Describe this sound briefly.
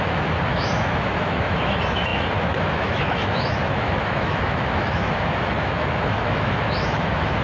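Outdoor forest ambience.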